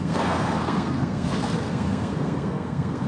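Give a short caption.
Ocean waves washing onto a beach.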